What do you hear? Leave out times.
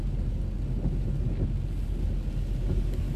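Car on the move heard through a dashboard drive recorder inside the cabin.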